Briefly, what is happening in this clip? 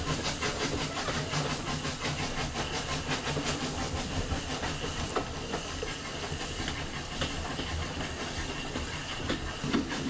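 Steam-hauled passenger train running along the line, heard from an open carriage window: a steady rumble and rush with the wheels clattering over the rail joints.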